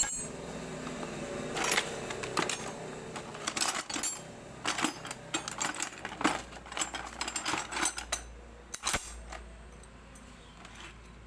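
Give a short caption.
Small metal parts and hand tools clinking and clattering against each other.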